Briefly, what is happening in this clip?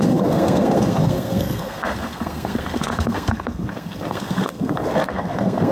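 Mountain bike descending a dirt forest trail, heard close up on a Shimano CM-1000 action camera: a rough, uneven rumble of tyres over dirt, roots and rocks, with frequent sharp rattles and knocks from the bike over bumps and wind buffeting the microphone.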